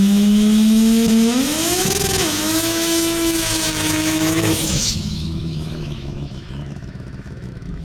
Soundscapes > Other
Sounds from Wildcards Drag Race 2025